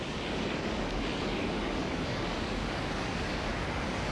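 Steady, even rushing of surf and wind, with no single sound standing out.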